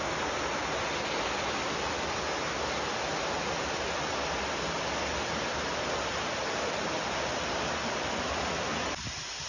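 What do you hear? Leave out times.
Steady rush of the Shakuran river's cascades and waterfall, a dense even roar of falling water.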